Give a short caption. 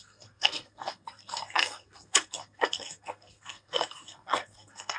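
Close-miked eating sounds of a person chewing mouthfuls of rice and pork curry taken by hand.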